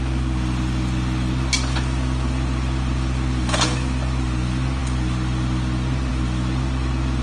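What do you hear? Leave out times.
Compact tractor engine running steadily.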